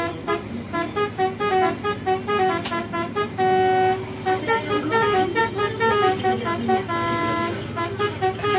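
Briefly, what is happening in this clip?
A bus's telolet horn, a set of electrically switched multi-tone air horns, playing a long tune note by note. The notes step abruptly from pitch to pitch, with the bus's engine running underneath.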